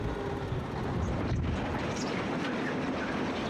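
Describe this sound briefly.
A load of rocks sliding and tumbling out of a raised tipper truck bed: a continuous heavy rumbling clatter with a few sharper knocks as stones strike.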